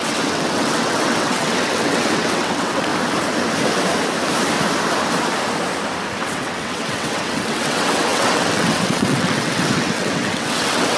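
Small waves breaking and washing over a shingle beach in a steady surf hiss, with some wind on the microphone.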